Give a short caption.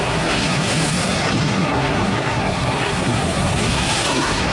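Busy outdoor amusement-park background: scattered distant voices over a steady low machine hum.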